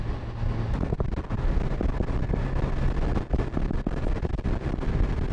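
Motorcycle engine running steadily at road speed, with heavy wind buffeting on the microphone.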